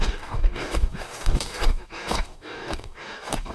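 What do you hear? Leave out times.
Running footsteps on the forest floor, with irregular crackling of twigs and leaves and low thuds, and the runner's heavy breathing.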